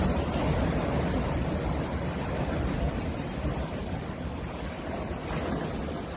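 Steel lattice boom of a container gantry crane collapsing: a loud rumbling crash that swells just after the start and slowly dies away, with wind buffeting the microphone.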